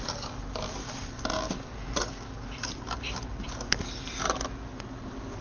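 Rustling and scattered small clicks from the phone being handled, over a steady low hum.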